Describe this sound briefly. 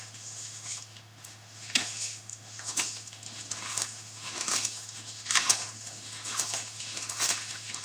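Wire whisk mixing thick batter in a stainless steel bowl.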